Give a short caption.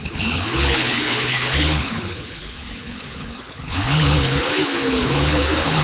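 String trimmer edging grass along a concrete sidewalk, its motor revving up and easing off.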